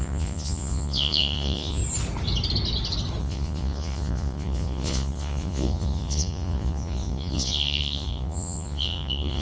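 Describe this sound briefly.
Small birds chirping in several short bursts over a low, steady outdoor background rumble.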